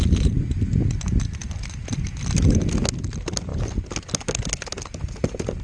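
A hooked speckled trout splashes at the surface beside a plastic kayak, then irregular knocks and taps sound on the hull as it is brought aboard, over a low wind rumble on the microphone.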